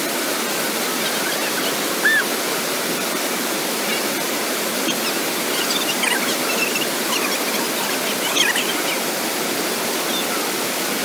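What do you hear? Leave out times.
Whitewater rushing over river falls and rapids: a loud, steady, even rush of water with no pauses.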